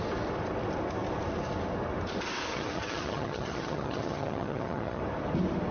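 Dry plastic flakes clattering as they are tipped from a wooden trough into a plastic crate, in a rapid rattle that is heaviest about two seconds in. Behind it, steady machine noise.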